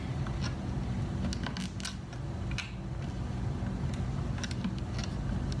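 Scattered small metallic clicks and ticks as steel guitar strings are threaded through and wound onto a Telecaster's headstock tuning pegs, over a steady low hum.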